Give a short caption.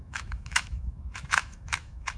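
Plastic 2x2 speed cube being turned quickly in the hands: a fast, irregular run of sharp clicks as its layers snap round.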